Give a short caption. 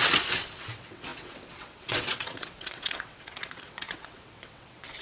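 Thin plastic packaging crinkling loudly and continuously as a small parcel wrapped in a black plastic bag is unwrapped by hand.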